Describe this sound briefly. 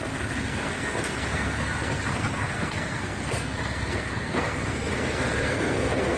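Diesel-hauled passenger train running, heard from an open carriage window: a steady rumble of the moving carriages, with the wheels clicking repeatedly over rail joints and points.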